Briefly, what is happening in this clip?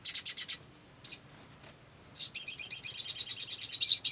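Olive-backed sunbird singing.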